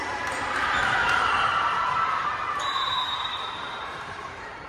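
Basketball game in a gym: crowd noise swells about a second in and then fades, with scattered sharp knocks from the ball and shoes on the court. A steady high tone sounds for about a second near the three-second mark.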